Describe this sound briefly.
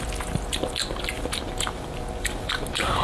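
Close-miked eating sounds: biting and chewing grilled eel and spicy instant noodles, a steady run of small wet mouth clicks. Several louder slurps and sucks stand out.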